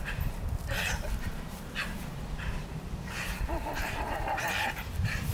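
Dog tugging on a rope toy, breathing hard in short noisy huffs about once a second over a low rumble.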